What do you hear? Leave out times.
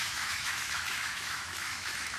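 Spectators applauding, a steady dense patter of clapping hands.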